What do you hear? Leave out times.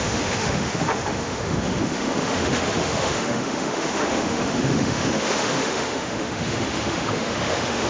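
Steady wind buffeting the microphone over sea waves washing in the shallows, with a few faint voices.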